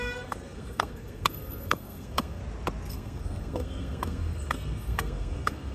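Hatchet blade striking a wooden block on a chopping stump, sharp knocks about twice a second, hewing the blank of a wooden ladle. A short car horn toot sounds at the very start over a steady rumble of traffic.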